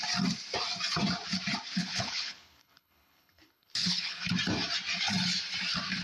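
Flat stick scraping and stirring a damp, crumbly salt-and-base paste around a plastic bucket in rhythmic strokes. The strokes stop for about a second midway, then start again abruptly.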